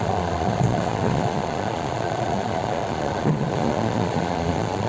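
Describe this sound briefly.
Suburban electric train running at speed, heard from inside the carriage: a steady rumble of wheels on rails with a few sharp knocks.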